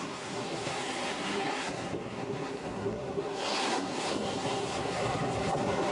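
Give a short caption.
Sea surf washing against a sea wall, with wind buffeting the microphone.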